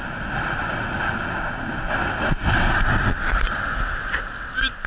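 Yasur volcano erupting: a steady low rumbling roar, then about halfway through a sudden explosive blast followed by several sharp cracks over the next two seconds.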